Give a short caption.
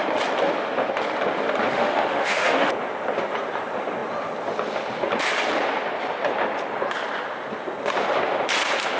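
Many fireworks going off at once: a continuous dense crackle with sharp bangs of bursting rockets packed close together throughout, never pausing.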